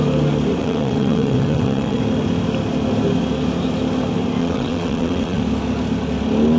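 Motorboat engine running steadily, with a low rumble under its hum; about six and a half seconds in it rises in pitch and gets louder as it speeds up.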